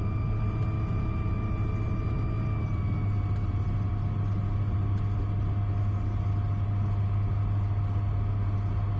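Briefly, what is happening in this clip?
DynAero MCR01 ultralight's engine and propeller running at taxi power, heard from inside the cockpit.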